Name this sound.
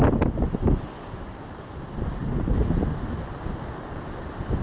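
wind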